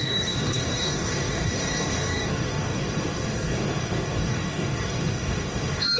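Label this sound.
warning buzzer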